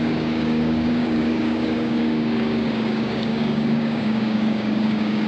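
Personal watercraft (jet ski) engine running steadily at low speed, a steady hum with a rushing haze; its pitch drops slightly about four seconds in.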